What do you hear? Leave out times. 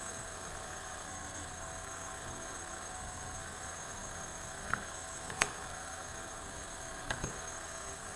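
Steady electrical whine and hiss of the recording's background noise: several constant high tones over an even hiss.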